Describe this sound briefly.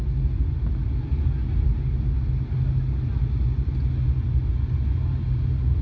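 ATR 72-600 turboprop engines and propellers droning steadily, heard from inside the passenger cabin as the aircraft rolls on the ground: a loud low rumble with a faint steady whine above it.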